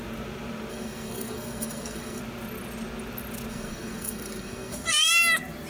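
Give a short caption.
Domestic cat meowing repeatedly: about six meows in a row, some short and some drawn out.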